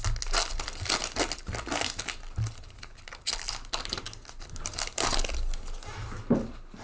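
Trading-card pack wrapper crinkling and tearing as it is opened by hand, with the cards rustling as they are handled, a run of irregular scratchy rustles and small clicks.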